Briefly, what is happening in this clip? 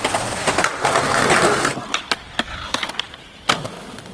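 Skateboard wheels rolling over concrete.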